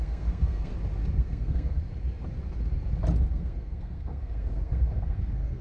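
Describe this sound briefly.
Steady low rumble of outdoor street noise.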